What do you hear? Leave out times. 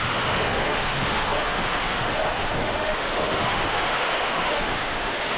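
Waves washing onto a sandy beach, mixed with wind on the microphone.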